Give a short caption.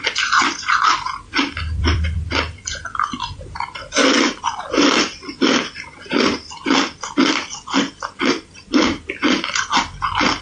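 Crushed ice being bitten and chewed close to the mouth.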